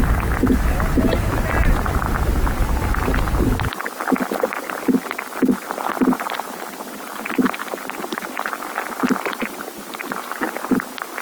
Kanaleneiland Utrecht, The Netherlands - hydro + boat
hydrophones & stereo microphone
17 June 2014